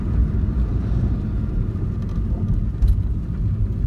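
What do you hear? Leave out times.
A car driving, heard from inside the cabin: a steady low rumble of engine and road noise.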